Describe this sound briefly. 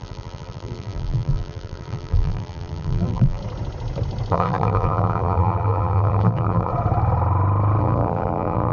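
A vehicle engine running steadily at idle.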